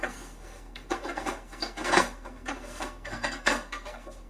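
A rice scoop scraping and knocking against the inside of a rice pot while the last of the cooked rice is dug out. The scrapes and knocks come irregularly, the loudest about two seconds in.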